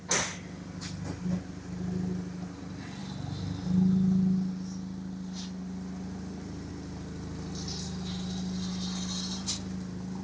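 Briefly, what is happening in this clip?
Two car doors shutting on a Honda hatchback.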